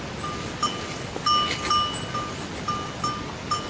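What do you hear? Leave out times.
A small bell on a feeding sheep's or goat's collar clinking faintly and irregularly, many short rings at the same pitch.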